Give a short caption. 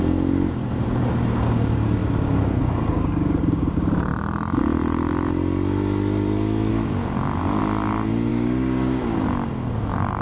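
Honda XLR250 single-cylinder four-stroke enduro engine, heard from the rider's seat, under way. Its pitch climbs repeatedly as the throttle opens and drops back as it closes or shifts gear.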